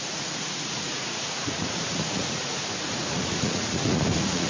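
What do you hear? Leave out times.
Strong dust-storm wind rushing steadily.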